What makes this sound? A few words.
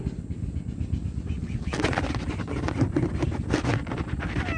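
cat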